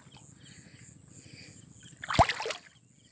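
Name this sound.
water splash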